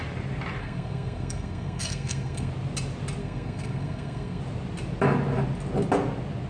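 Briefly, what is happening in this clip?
Painted steel parts of a satellite-dish mount being handled: a few light metallic clicks.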